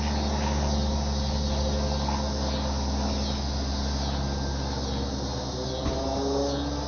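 Cessna 172 light aircraft droning overhead, its piston engine and propeller giving a steady low hum that slowly fades as it moves off. Insects chirr high above it, and there is a single sharp click near the end.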